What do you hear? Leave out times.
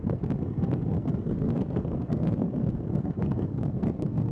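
Wind rushing and buffeting on the microphone of a moving motorcycle, with the 2021 Royal Enfield Himalayan's single-cylinder engine running underneath.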